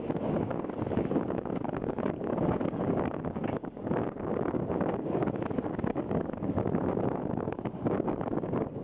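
Steam train running, a loud steady rumble with wind buffeting the microphone.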